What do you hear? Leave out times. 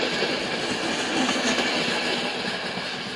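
Electric-locomotive-hauled passenger train rolling past close by: steady wheel and coach rumble that swells as the coaches pass and fades as the train moves away.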